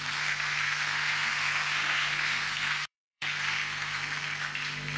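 A large audience applauding: dense, steady clapping that eases off slightly near the end, over a faint steady hum. The audio cuts out completely for a moment about three seconds in.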